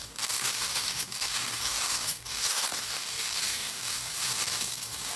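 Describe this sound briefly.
Plastic cling wrap crinkling and rustling as it is handled and pulled apart.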